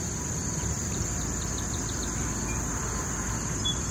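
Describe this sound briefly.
A steady high-pitched insect chorus of crickets, with short bird chirps over it.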